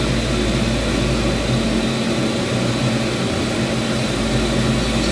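Steady low hum with an even hiss and a faint high steady tone, unchanging throughout: background machine or electrical noise in the room.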